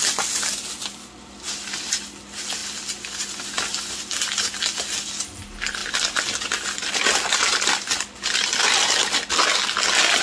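Paper packing material crinkling and rustling as a wrapped glass piece is unwrapped by hand. The crinkling gets busier and louder in the second half.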